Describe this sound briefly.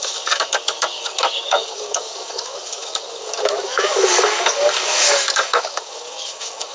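Machete (cane knife) chopping leafy tree branches: irregular sharp chops and snaps.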